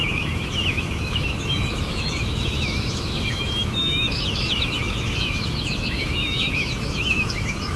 El Polin Spring, Presidio of San Francisco - Dawn Chorus
Dawn chorus at El Polin Spring in the Presidio of San Francisco, an urban national park. I recorded six channels, this sample is from the front stereo pair, MKH 20s on a Jecklin disk with Rycote ball gags.
San Francisco, CA, USA, 8 April 2012, 06:45